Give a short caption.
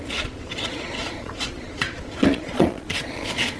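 Crumbly oat-and-butter crisp topping being spooned out of a plastic mixing bowl and scattered by hand over apple slices in a slow cooker. It makes soft scraping and rustling.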